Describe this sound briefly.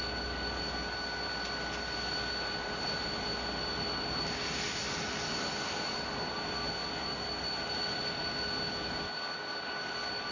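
Diesel locomotive running.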